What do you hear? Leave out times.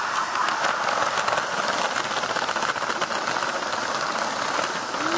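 G-scale model train running along its track, heard from the train itself: a steady rattling hiss with scattered small clicks from the wheels and rails.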